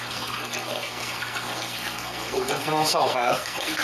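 Steady running-water noise over a low constant hum. A brief voice sounds about three seconds in.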